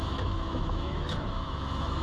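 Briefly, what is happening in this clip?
Excavator's diesel engine running steadily.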